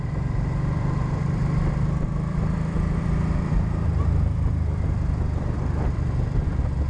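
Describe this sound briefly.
Cruiser motorcycle's engine running on the move, its note rising and falling in steps with throttle and gear changes, over steady wind and road noise.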